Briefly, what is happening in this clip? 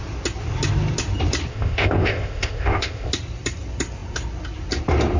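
Heavy earthmoving machinery at work: a low diesel engine rumble under irregular clanks and several loud knocks and thuds.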